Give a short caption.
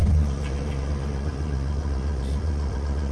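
Ford F-150's 3.0-litre Power Stroke V6 turbo-diesel cold-starting through an aFe DPF-back exhaust.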